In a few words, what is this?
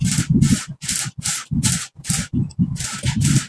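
hand tool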